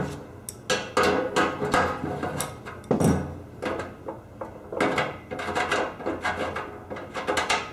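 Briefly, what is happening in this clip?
Steel 1/8-inch pipe tap being turned by hand into the fuel-fitting hole of a generator gas tank, cutting threads: a run of irregular clicks and scrapes.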